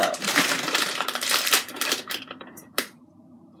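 Plastic bag or packaging crinkling as it is handled for about two and a half seconds, then a single sharp click about three seconds in.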